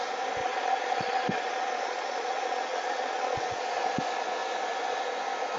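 Pet dryer's blower running steadily through a flexible hose: an even whooshing hiss with a faint steady whine. A few faint taps sound along with it.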